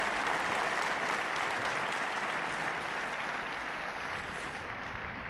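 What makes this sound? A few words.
crowd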